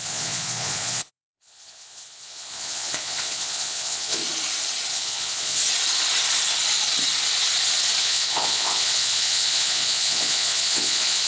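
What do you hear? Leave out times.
Mashed boiled potato and brinjal frying in mustard oil in a metal kadhai: a steady sizzle, with a metal spatula scraping and clicking against the pan as it is stirred.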